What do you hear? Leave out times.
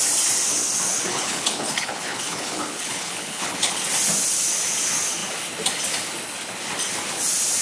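Horizontal flow-wrap packaging machine running as it wraps pieces of mochi in film.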